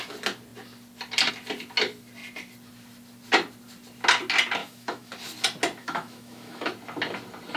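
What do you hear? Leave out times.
Wooden blocks and tools being handled at a benchtop drill press: irregular knocks, clicks and light clatter, a few of them sharper, over a steady low hum.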